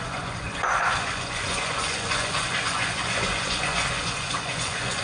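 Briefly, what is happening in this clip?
Wooden spatula stirring a thick tomato-chili sauce in a metal wok, scraping against the pan over a steady hiss.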